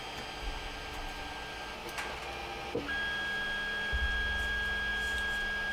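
Creality Ender 3's stepper motors driving the axes through a normal auto-home, which checks each limit micro switch in turn. A sharp click about two and a half seconds in, then a steady motor whine with a low rumble joining it a second later.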